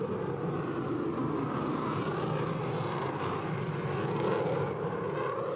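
Eurofighter Typhoon's twin EJ200 turbofan engines running on afterburner as the jet climbs away, a steady, even rushing noise.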